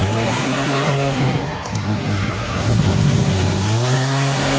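Monster truck engine revving hard, its pitch climbing and dropping several times in a row.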